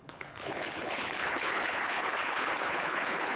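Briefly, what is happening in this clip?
Audience applauding.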